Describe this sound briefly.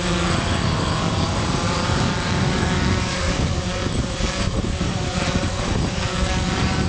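DJI Phantom quadcopter's electric motors and propellers whining close up, heard from the camera on board.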